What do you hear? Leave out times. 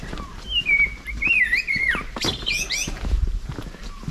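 Footsteps walking steadily on paving stones, with a songbird singing three short warbling phrases.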